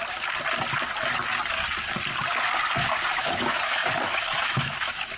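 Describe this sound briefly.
Ice water in a 5-gallon plastic cooler being stirred by hand.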